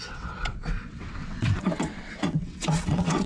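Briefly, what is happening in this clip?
Hands working the plastic wiring plugs and cables under a van seat: a string of irregular clicks, knocks and rubbing as a connector is pulled off.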